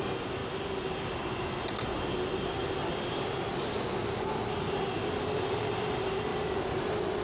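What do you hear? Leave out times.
Steady city traffic noise from a busy roundabout, with a constant hum under it and slowly getting louder.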